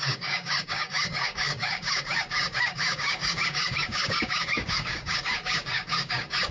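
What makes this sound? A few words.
hacksaw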